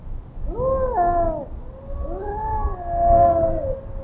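Cat yowling: two drawn-out moaning yowls that rise and fall in pitch, the second longer and running into a lower held note. This is the threat caterwaul of cats squaring off with each other.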